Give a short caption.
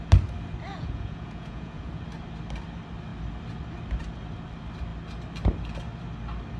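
Tetherball being struck.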